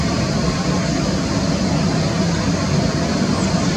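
Boeing 737 MAX 8's CFM LEAP-1B turbofan engines running at low taxi power while the airliner taxis: a steady, even noise that does not change in pitch or level.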